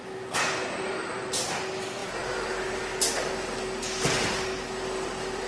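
Robotic palletizer and packaging line running: a steady machine hum with four sharp clunks, each trailing off in a brief hiss.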